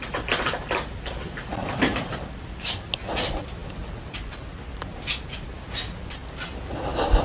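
Scattered faint clicks and light knocks in a small room: a small dog moving about on a wooden floor, its claws tapping on the boards.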